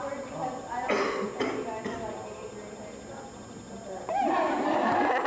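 Voices of a crowd in a hall, talking at once; the voices grow louder and busier near the end.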